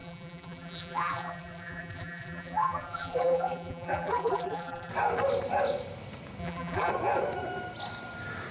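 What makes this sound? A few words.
dog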